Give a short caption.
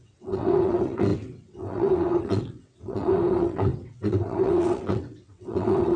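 Samsung front-loading washing machine running its wash cycle.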